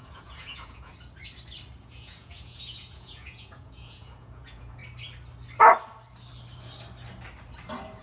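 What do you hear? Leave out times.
Rottweiler barking: eight short single barks, two of them coming in quick pairs.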